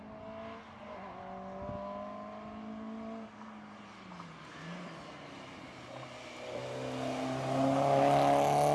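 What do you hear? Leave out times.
Hill-climb race car engine at full throttle, revving up through the gears: its pitch climbs, drops sharply at each gearchange, and climbs again.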